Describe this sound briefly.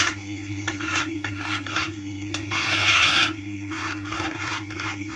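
Transforming remote-control toy car's small electric motor and plastic gears running with a steady hum, broken by repeated rasping, grinding bursts as the car unfolds into a robot.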